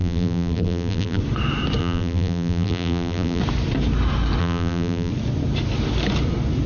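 Low steady room hum with a few faint ticks and soft rustles as fingers pick excess dubbing off a fly held in the vise.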